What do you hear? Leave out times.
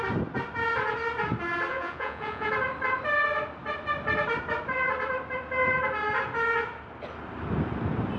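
Traffic and engine noise.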